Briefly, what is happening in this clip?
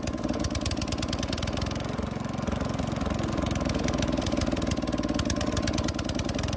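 The engine of a roughly 40-year-old Wheel Horse lawn tractor running steadily at an even speed while the tractor is driven along.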